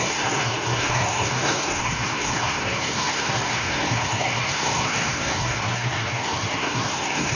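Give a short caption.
Mushrooms frying in a wok over a gas flame: a steady sizzling hiss with a low hum underneath.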